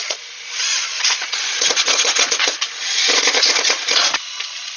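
Cordless drill with a screwdriver bit driving small screws through a brass hinge into wood: short runs of high motor whine mixed with ticks and scraping as the screws turn in and seat, stopping about four seconds in.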